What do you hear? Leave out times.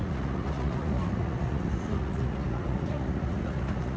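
Subway train running at speed, heard from inside the car as a steady low rumble of wheels on track.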